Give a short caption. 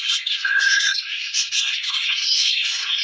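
Aviary birds calling together: budgerigars chirp and chatter without pause.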